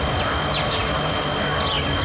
Poznan, Jana III Sobieskiego housing estate - refrigerating unit and birds
recorded at the back of a small butcher's shop. a small refrigerating unit churning buzzing and a tree bustling with sparrows to the left.
Poznan, Poland